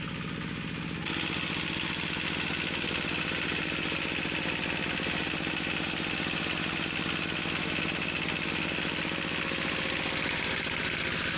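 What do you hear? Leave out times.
Engine of a homemade four-wheel-drive minitractor built from a walk-behind tractor, running steadily as it pulls cultivator tines across the field.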